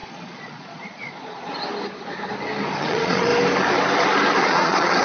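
Mercedes Actros 2632 garbage truck's diesel engine running as the truck drives off, quieter at first and growing louder from about two seconds in.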